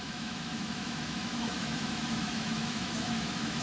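Steady ventilation noise from a laboratory fume hood: an even rushing sound with a low hum underneath.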